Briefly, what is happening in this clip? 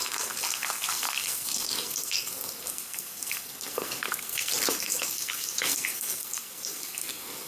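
Close-miked chewing of meatball spaghetti in tomato sauce: a steady run of small wet clicks and mouth smacks.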